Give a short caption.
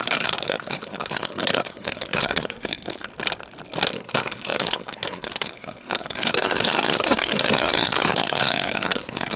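Specialized Stumpjumper mountain bike riding over dirt singletrack, heard through a frame-mounted camera: knobby tyres crunching over dirt and rocks amid constant rattling and clattering of the bike.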